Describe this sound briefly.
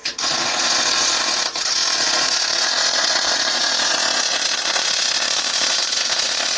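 MIG welding arc crackling steadily as a bead is laid.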